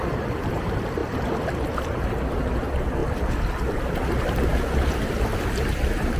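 Whirlpool tub jets churning the water, a steady bubbling.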